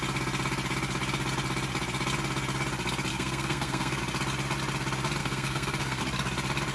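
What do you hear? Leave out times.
1987 Johnson 90 HP two-stroke V4 outboard running at a steady idle, started for the first time in eight years.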